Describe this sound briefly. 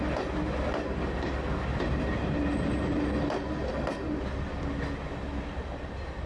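Passenger coaches of a diesel-hauled heritage train rolling past, wheels clicking over rail joints.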